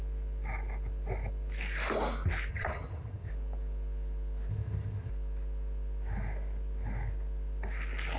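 A pencil scratching faintly on a drawing sheet over a steady low electrical hum. A short breathy rustle comes about two seconds in, followed by two light clicks.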